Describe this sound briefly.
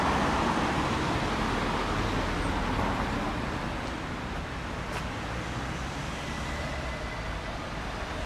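Road traffic.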